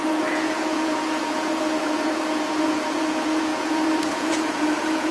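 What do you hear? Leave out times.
HP 8568A spectrum analyzer switched on: its cooling fan starts abruptly and runs with a steady hum and a rush of air.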